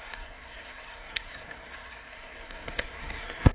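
Kayaks paddled through river current: a steady rush of moving water with a few small paddle splashes, and one sharp knock close to the camera near the end.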